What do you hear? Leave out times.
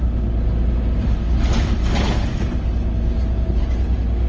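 Scania OmniCity city bus heard from inside the passenger cabin while driving: a steady low engine and road rumble.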